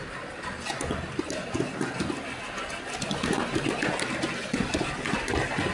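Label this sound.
keyboard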